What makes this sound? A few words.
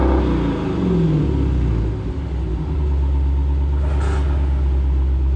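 car exhaust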